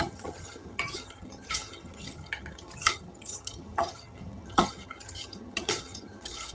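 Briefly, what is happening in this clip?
A slotted spatula stirring makhana (fox nuts) being roasted in a nonstick pan.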